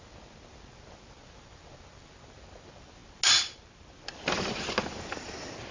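Barrett MRAD's two-stage trigger breaking under a trigger pull gauge: a single sharp dry-fire click about three seconds in, at a pull of about three pounds two ounces. Faint handling rustle follows.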